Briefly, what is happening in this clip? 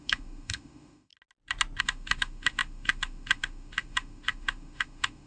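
Zeal Clickiez 40g mechanical keyboard switches in an FR4 plate and aluminium case, one key pressed over and over, each press a sharp click-clack. It starts with a few faint presses of a bare linear switch with no keycap.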